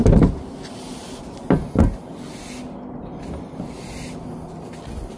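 Three hard knocks from things being handled on a plastic work table: one just after the start, then a quick pair about two seconds in.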